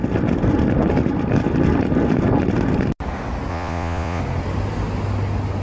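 Wind buffeting the microphone over road and traffic noise while riding. About three seconds in, the sound cuts out for an instant and gives way to a steadier low hum of car traffic.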